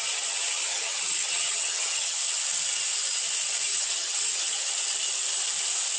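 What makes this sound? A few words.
grinder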